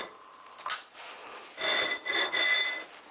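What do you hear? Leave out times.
A few ringing metal-on-metal clinks and sharp knocks as the scriber is set against the cast-iron faceplate.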